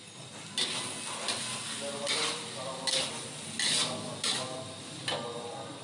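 Spatula scraping and stirring in a pan of frying food, about seven sharp strokes, over a light sizzle.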